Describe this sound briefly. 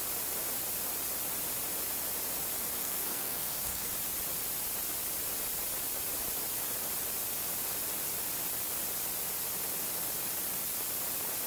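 Steady hiss of static, even and unchanging throughout, with no other sound standing out.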